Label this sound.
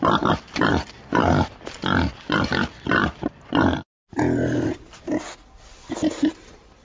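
pig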